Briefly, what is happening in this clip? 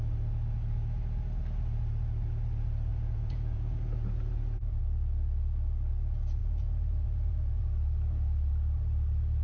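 2022 Chevrolet C8 Corvette's 6.2-litre LT2 V8 running at low speed and idling as the car creeps into place, a steady low rumble.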